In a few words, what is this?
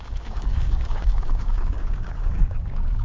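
pouring water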